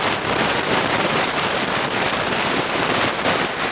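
Water running steadily and splashing onto a carp and the cleaning table as the fish is rinsed.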